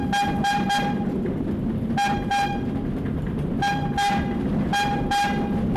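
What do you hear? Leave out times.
A rail bike's horn tooting two short blasts.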